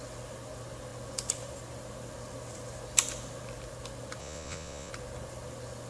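A few sharp, short computer mouse clicks as line points are placed, the loudest about three seconds in and two close together near the end. They sit over a steady low hum and hiss.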